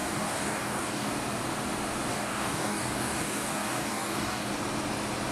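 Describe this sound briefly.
Steady sound of several car engines idling, a low even hum with no change in pitch.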